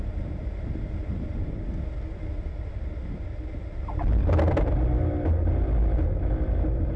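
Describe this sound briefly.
Rocket Racer landing: a steady low rumble of wind and airflow.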